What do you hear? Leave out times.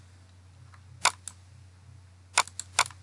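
Computer mouse buttons clicking: about nine short, sharp clicks, some single and some in quick pairs and threes.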